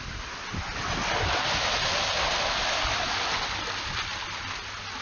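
Sea wave surging into a narrow rocky channel and washing back out. The rushing hiss swells about a second in, then fades away over the next few seconds.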